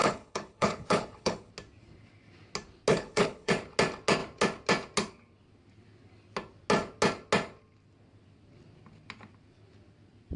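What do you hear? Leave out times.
A hammer striking a flat-blade screwdriver used as a punch against a motorcycle drive-chain link, to work the link loose so the stretched chain can be shortened.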